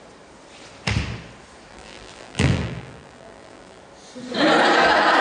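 Two sharp thumps about a second and a half apart, hands or bodies striking a table in a physical-theatre routine, then a louder rushing hiss lasting about two seconds that ends in another sharp thump.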